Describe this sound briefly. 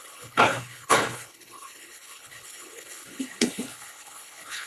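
Kitchen handling sounds.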